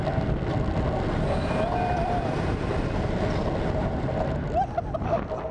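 On-ride sound of a steel roller coaster: loud rushing wind on the microphone and the train rumbling along the track, with brief rider yells a few times over it.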